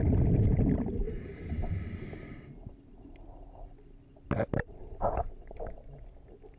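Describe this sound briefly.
A diver breathing underwater.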